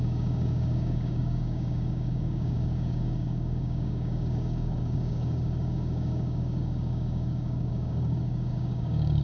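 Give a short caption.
John Deere 4WD tractor's diesel engine running steadily under load as it drives a 6.5-foot rotavator through a flooded field, slowly growing fainter as the tractor moves away.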